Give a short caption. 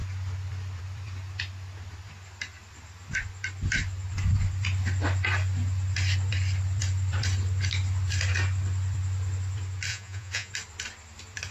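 Eating sounds: plastic chopsticks clicking and scraping against a plate while fried noodles with meat and egg are picked up and chewed, in irregular bunches of sharp clicks over a steady low hum.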